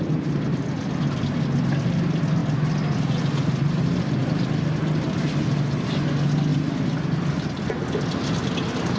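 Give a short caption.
Street market ambience: a steady low hum under a continuous noisy din, with scattered small clicks and clatter.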